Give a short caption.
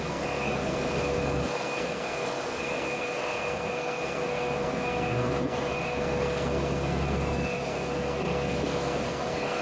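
Hurricane wind and driving rain.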